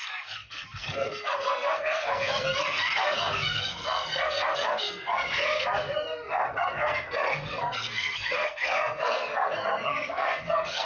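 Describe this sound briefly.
A large group of maritacas (parakeets) screeching and chattering nonstop in a dense, overlapping din.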